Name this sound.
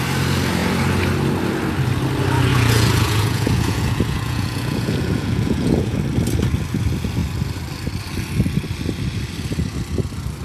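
vehicle engine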